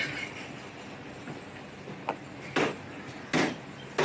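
Four sharp knocks or taps, each well under a second from the next, after a quiet stretch of about two seconds.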